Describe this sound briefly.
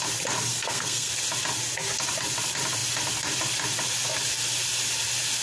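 Chicken pieces and chopped onion sizzling as they fry in a metal pot, stirred with a wooden spoon that scrapes and knocks against the pot over a steady low hum.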